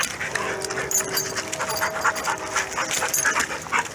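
Dogs play-wrestling: heavy panting with quick, irregular scuffles. A steady droning tone runs through the middle of it.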